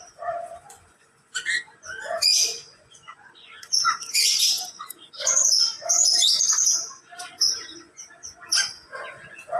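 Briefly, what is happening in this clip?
Several cage birds chirping and calling over one another in short, high-pitched bursts.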